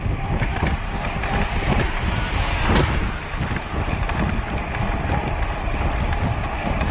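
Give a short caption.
Loud, constant wind buffeting on an action camera's microphone from a mountain bike being ridden at about 40 km/h.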